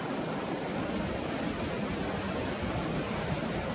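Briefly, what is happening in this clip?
Steady outdoor rushing noise, with wind buffeting the microphone in an uneven low rumble.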